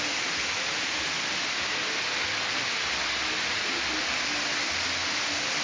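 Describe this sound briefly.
Waterfall: water falling down a steep mossy rock face, a steady rushing hiss that grows slowly louder.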